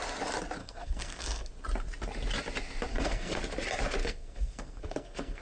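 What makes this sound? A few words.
card pack wrapper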